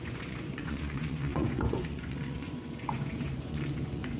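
Stainless steel wok heating on an induction hob, with a steady low hum and a faint sizzle. Two sharp knocks of cookware being handled sound about one and a half seconds in.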